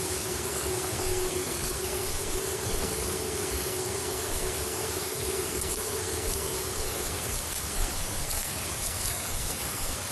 PALAOA (PerenniAL Acoustic Observatory) - Antarctic underwater soundscape - Livestream recording from PALAOA ::: 20.11.2007 19:55:25